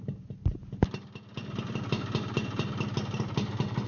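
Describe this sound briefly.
Vespa 50 Special's two-stroke single-cylinder engine running through an aftermarket Proma exhaust, a fast steady beat of firing pulses.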